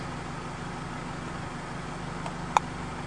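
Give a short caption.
Car engine idling steadily, heard from inside the cabin.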